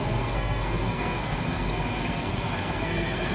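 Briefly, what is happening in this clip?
Alstom Metropolis C830 metro train running through a tunnel, heard from inside the car: a steady rumble of wheels and running gear.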